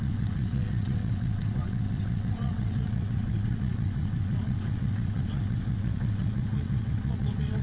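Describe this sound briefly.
Ram heavy-duty pickup's diesel engine idling steadily.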